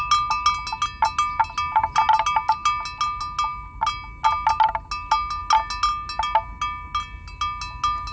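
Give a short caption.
A metal bell on a water buffalo's neck clanking irregularly as the animal moves, in quick runs of strikes with a few short pauses.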